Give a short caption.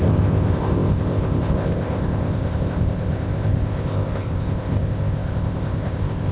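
Steady low roar of gas-fired glassblowing furnaces and glory hole with their burner blowers, running without change.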